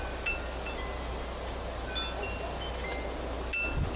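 Chimes ringing at irregular moments: clear high metallic tones, with a stronger strike about half a second in and another near the end, each fading out, over a steady low hum.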